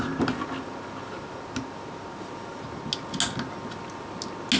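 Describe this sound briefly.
A plastic piece being pressed and handled on an amplifier's mains transformer makes sharp clicks.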